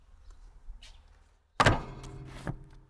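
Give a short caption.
Pieces of split firewood dropped one by one into a tandoor's fire pit.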